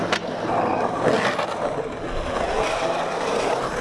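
Skateboard wheels rolling steadily over the concrete of a skate bowl, with one sharp knock about a third of a second in.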